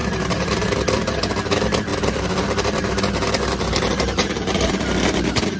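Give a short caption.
A Top Fuel nitro drag motorcycle engine running.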